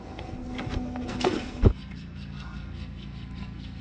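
Rustling and clicking handling sounds on a bass boat deck as a caught bass is put away. About one and a half seconds in comes one loud hard thump, and a steady low hum runs after it.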